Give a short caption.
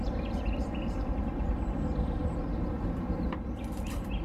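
A loud, steady low rumble of background noise.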